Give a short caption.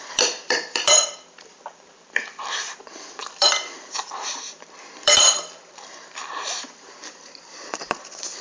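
Metal knife and fork clinking and scraping on a ceramic plate as pancakes are cut up and eaten quickly.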